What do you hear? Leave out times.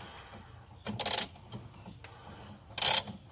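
Socket ratchet clicking in short runs as the battery terminal bolts are turned.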